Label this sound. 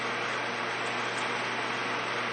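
fan noise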